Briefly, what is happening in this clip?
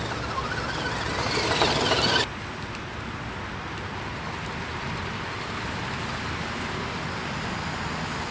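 Axial SCX10 RC crawler's small electric motor and drivetrain whirring as it climbs a rocky, leaf-covered slope, with a couple of short louder scrabbles from the tyres. The sound grows louder.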